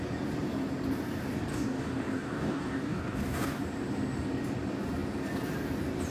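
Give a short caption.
Automatic carousel screen-printing press running steadily.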